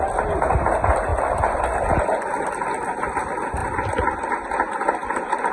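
Audience applauding, a dense and steady clapping that starts just after a brief dropout at the very beginning.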